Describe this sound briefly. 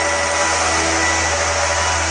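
A 5-axis CNC stone-milling machine running, its spindle whining on a few steady tones over a deep machine hum, with water coolant jets hissing on the tool as it mills marble.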